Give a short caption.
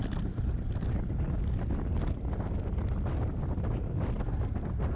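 Wind buffeting the microphone of a bicycle-mounted camera at about 25 mph: a steady, loud rushing noise, heaviest in the low end, with scattered sharp clicks.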